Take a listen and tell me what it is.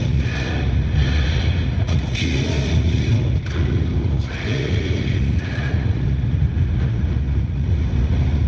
Sound effects > Human sounds and actions
shit faced - True Pain
Here is a voice sound I made using my deepest tone in my voice with a few effects, I hope you like it?
Badass, Creepy, Scary, Voiceover